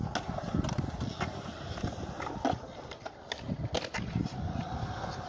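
Skateboard wheels rolling on a concrete skatepark surface with a low rumble, broken by several sharp clacks. The loudest clack comes just before the middle.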